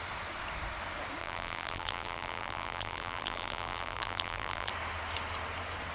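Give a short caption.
Steady background noise and low hum, with faint light ticks scattered through.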